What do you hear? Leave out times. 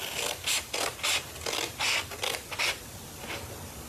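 Small pointed scissors snipping scored cardstock, quiet, in several runs of quick short snips with pauses between, trimming angled tabs at the corners of a box template.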